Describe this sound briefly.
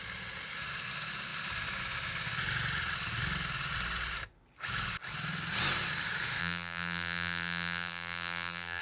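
Cordless drill with a 3/8-inch twist bit boring holes in plywood.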